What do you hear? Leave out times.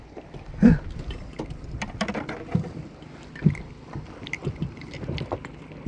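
Irregular knocks and clicks aboard a small inflatable boat over a low rumble of water and wind.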